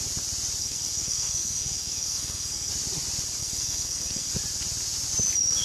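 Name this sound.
bird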